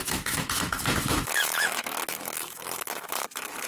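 A kitchen sponge dabbed repeatedly through a stencil onto cardboard: a rapid run of soft taps, thinning out after about a second and a half.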